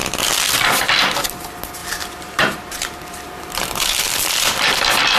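A deck of tarot cards being shuffled by hand: two stretches of papery card shuffling, a short one near the start and a longer one in the second half, with a sharp tap of the cards in between.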